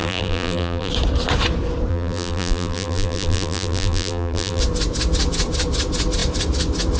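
Wire whisk stirring thick cheese grits in a small saucepan, a quick even run of short raspy strokes, about six a second, starting about one and a half seconds in, while salt is being added.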